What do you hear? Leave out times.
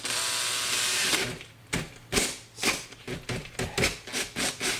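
Makita 18V cordless drill boring the button hole through a plastic trunk trim panel with the kit's drill bit.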